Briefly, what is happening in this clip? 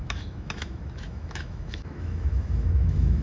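Hand-twisted wooden spice mill grinding seasoning: a fast, continuous run of crunching clicks from the grinding mechanism.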